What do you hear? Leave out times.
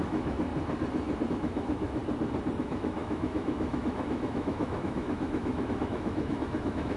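Steady running noise of a KRL Commuterline electric commuter train heard from inside the carriage: the rumble of wheels on rails as the train travels along the line.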